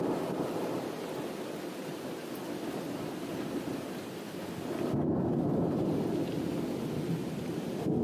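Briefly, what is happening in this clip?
Thunder rolling over steady rain.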